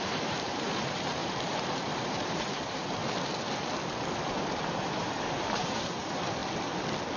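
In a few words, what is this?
river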